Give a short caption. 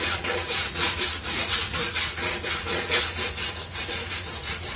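Hand wire brush scrubbing rust off a steel lawn mower deck in quick back-and-forth strokes, with a few short pauses.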